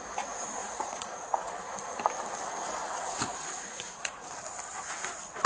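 Handling noise on a body-worn camera: scattered light clicks and rustles over a steady high hiss, with one sharper knock near the end.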